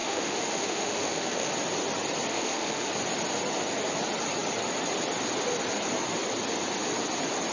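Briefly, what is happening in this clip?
Steady rushing of a stream cascading over rocks at a small waterfall, close by.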